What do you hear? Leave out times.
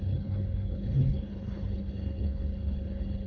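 Room tone with a steady low electrical hum and a faint uneven rumble underneath.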